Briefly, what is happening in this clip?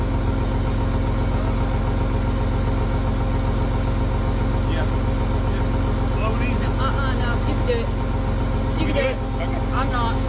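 Tow truck engine running steadily with its PTO engaged for the hydraulics, with a steady hydraulic whine over the low engine drone.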